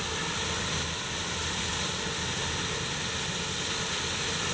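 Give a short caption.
Claas Lexion 600 Terra Trac combine harvester running steadily under load while cutting oilseed rape: a loud, even drone from the engine and threshing machinery, with hiss from the crop going through the header.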